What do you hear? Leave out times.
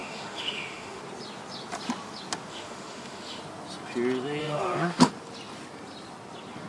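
Honeybees buzzing steadily, kind of loud, around a hive that has just been opened and smoked.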